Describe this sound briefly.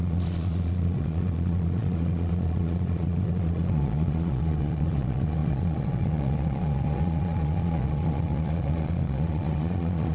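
A motor vehicle's engine running steadily, its drone shifting slowly up and down in pitch.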